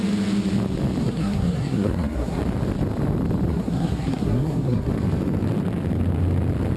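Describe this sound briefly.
Gaui 330X-S quadcopter's brushless motors and propellers buzzing steadily, recorded by the GoPro riding on it, with heavy wind noise on the microphone.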